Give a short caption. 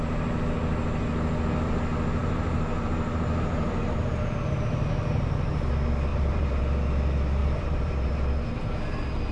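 Peterbilt semi truck's diesel engine running under way, heard from inside the cab, its low drone shifting in strength a few times. A faint high whine rises and falls above it.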